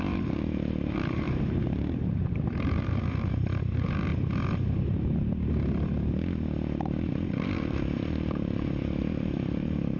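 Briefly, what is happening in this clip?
Racing quad engine at high revs on a dirt track, its pitch rising and falling again and again as it is throttled through the corners and straights.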